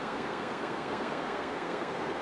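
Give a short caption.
Shallow mountain river rushing over rocks, a steady wash of moving water.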